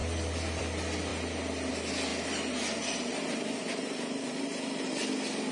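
Hino SG260 tractor-trailer truck's diesel engine running as it drives past on the road, with tyre and traffic noise.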